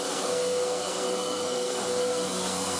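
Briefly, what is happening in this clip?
A 1997 Hoover Purepower U3120 upright vacuum cleaner running on carpet as it is pushed around, its motor holding a steady whine. It runs sweetly, with only a little vibration from the brush roll.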